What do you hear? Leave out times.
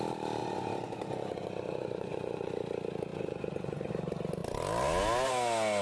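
Stihl 070 two-stroke chainsaw ripping lengthwise through acacia mangium at high revs.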